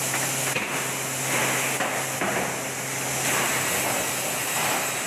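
Industrial plywood sanding machine running: a steady motor hum under loud rushing noise that swells and eases a few times, with a few sharp knocks, the clearest about half a second in.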